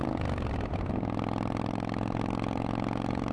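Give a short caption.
Harley-Davidson Forty-Eight's air-cooled 1200 cc V-twin running through a Vance & Hines exhaust at a steady engine speed.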